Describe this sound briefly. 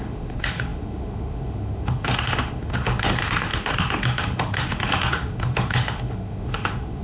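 Typing on a computer keyboard: runs of quick keystrokes broken by short pauses, over a low steady hum.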